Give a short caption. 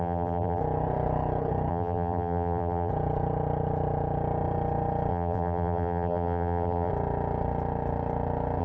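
Royal Enfield Bullet 500's single-cylinder engine running steadily under way, heard from the rider's seat.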